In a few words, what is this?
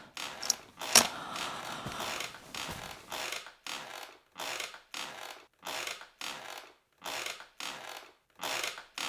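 crutches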